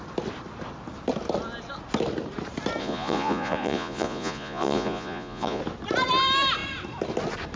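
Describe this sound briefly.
Soft-tennis play: frequent sharp pops of rackets striking the soft rubber balls and balls bouncing on the court, some from neighbouring courts.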